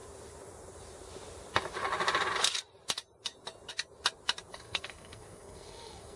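Small steel parts of a Sturmey-Archer S5C hub clinking in the hands. About one and a half seconds in, a caged ball bearing rattles for about a second as it is set down. This is followed by a string of about ten sharp metallic clicks over the next two seconds as the small geared part is handled.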